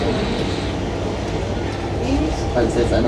Ackerstraße, Mitte, Berlin, Deutschland - Ackerstraße, Berlin - LAN party in a youth centre
Ackerstraße, Berlin - LAN party in a youth centre. The teenagers play a game called 'Battlefield 1942'. Still open in 2006, the youth centre is closed by now.
[I used an MD recorder with binaural microphones Soundman OKM II AVPOP A3]
Deutschland, European Union, 6 February 2006